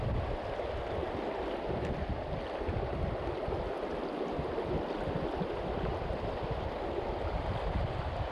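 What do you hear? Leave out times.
Steady rush of a river's current running over stones.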